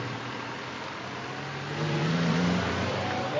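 A motor vehicle's engine running close by, its pitch climbing for about a second midway through as it accelerates.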